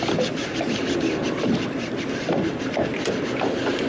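Baitcasting reel being cranked while fighting a hooked fish, with rubbing handling noise and a few irregular dull knocks and one sharp click about three seconds in.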